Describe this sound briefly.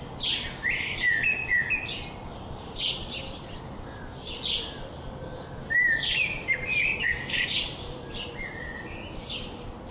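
Small forest birds chirping.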